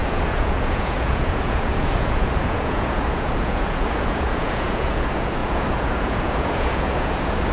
Olsztyn, Polska - West train station (3)
Beyond station border. Closer to old train bridge. City atmosphere in rush hour. Microphone headed to old city.